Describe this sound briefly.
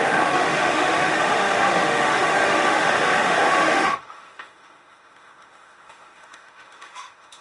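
MAP gas torch flame running steadily as it heats a copper sweat joint on a brass shower valve for soldering.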